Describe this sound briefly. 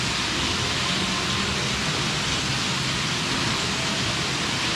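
Indoor fountain, water running down dark tiled walls into a pool: a steady, even splashing rush that does not change.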